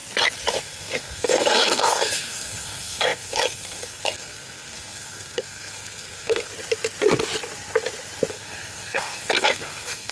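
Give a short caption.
Metal spoon stirring fried onions, garlic and green chillies in a cooking pot, with irregular scrapes and knocks of the spoon against the pot.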